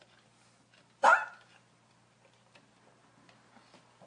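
A dog barks once, a single short bark about a second in, followed by faint small taps.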